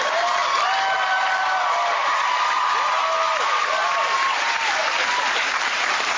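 Studio audience clapping steadily, with several voices whooping and cheering over the applause.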